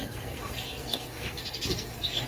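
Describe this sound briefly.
Close mouth sounds of someone eating soft, creamy durian flesh by hand: scattered wet smacks and clicks over a steady low hum.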